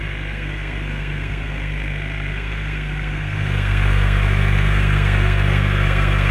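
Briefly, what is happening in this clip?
Claas Arion 550 tractor's four-cylinder diesel engine running steadily under load while pulling a plough, with soil and stubble crunching under the tyres.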